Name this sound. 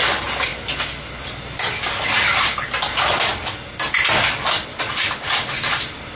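ladle and pot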